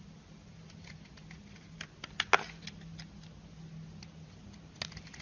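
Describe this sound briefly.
A snap-off utility knife blade carving a hard bar of olive-oil-and-laurel soap, which crumbles off in chips and curls: scattered crisp crackles and scrapes in short clusters.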